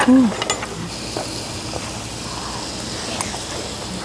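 Close-miked mukbang eating sounds: a few sharp clicks of a utensil against a small steel rice bowl, with a short falling hum of enjoyment soon after the start and again near the end.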